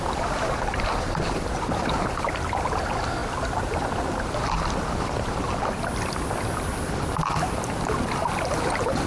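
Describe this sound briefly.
River water flowing steadily.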